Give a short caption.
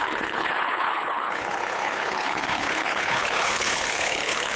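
Predator 212cc single-cylinder engine of a homemade go-kart, driven through a Comet torque converter, revving as the kart drives laps. Its pitch and loudness rise and fall several times as it speeds up, passes and slows.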